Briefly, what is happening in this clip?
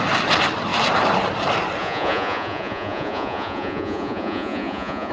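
Aerobatic biplane's propeller engine passing overhead.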